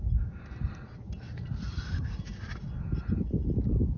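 Wind buffeting the microphone: an uneven low rumble that rises and falls, with a faint rustle around the middle.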